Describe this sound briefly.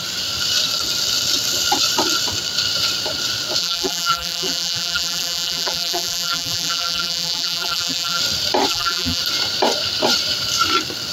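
Sliced shallots, garlic and ginger sizzling faintly in oil in a metal pan while a spatula stirs them.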